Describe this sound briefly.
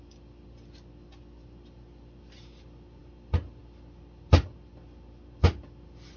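Five sharp knocks over a steady low hum.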